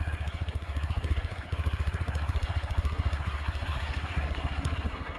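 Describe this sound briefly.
2008 Ural Tourist's carburetted 750 cc boxer-twin engine, running on its factory jets. It is revved a few times.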